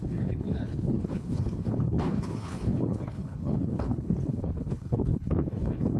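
Indistinct voices and knocking footsteps on a utility trailer's deck as men push a car down it, over a low rumble of wind on the microphone. A brief hiss comes about two seconds in.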